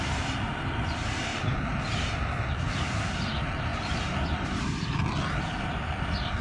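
Snap-on butane heat torch burning with a steady rushing noise, heating a solder-seal wire connector so its solder melts.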